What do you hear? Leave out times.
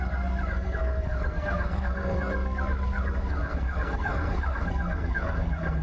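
Emergency vehicle sirens sounding on the move: a rapid yelp siren over a slower wailing tone that falls in pitch.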